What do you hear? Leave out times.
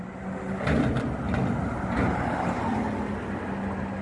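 Rear-loader garbage truck emptying a container with its hydraulic lifter: a steady hum under several sharp metal bangs as the container knocks against the lifter and hopper.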